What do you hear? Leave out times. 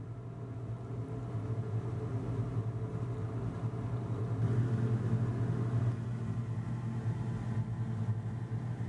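Steady, loud hum of an electric motor running in a chemistry lab.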